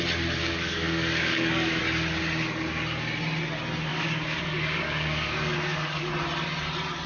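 A steady, low mechanical drone of several held tones under a hiss, with two sharp clicks right at the start.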